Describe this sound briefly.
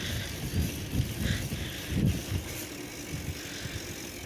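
Bicycle being ridden on an asphalt road.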